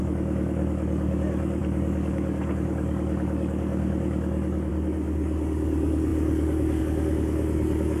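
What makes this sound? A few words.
boat engine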